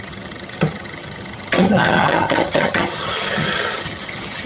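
A quick cluster of clicks and knocks, as of objects being handled and set down, from about two seconds in, followed by a soft rustle for about a second.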